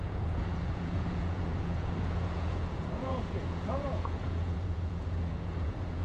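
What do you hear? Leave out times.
Boat under way on its twin 300 hp outboards: a steady low engine drone with wind on the microphone and water rushing past the hull.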